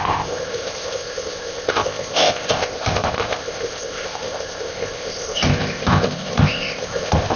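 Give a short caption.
Dried luffa sponge gourd pressed and knocked against a wooden tabletop to shake its seeds out.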